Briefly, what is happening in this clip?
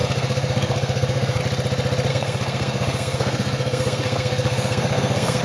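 Quad bike engine running steadily with a fast, even chug as the bike rides along a dirt track.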